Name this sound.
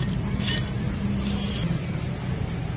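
motor hum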